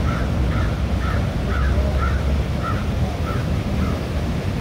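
A crow cawing in a steady series of about eight short calls, roughly two a second, growing fainter toward the end, over a low steady rumble.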